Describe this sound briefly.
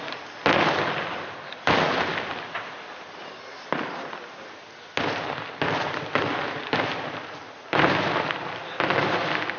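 Aerial fireworks shells bursting in quick, irregular succession, each a sharp bang with a rolling echo behind it.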